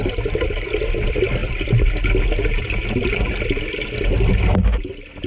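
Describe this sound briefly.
Water and handling sounds as an action camera is lowered into a garden pond.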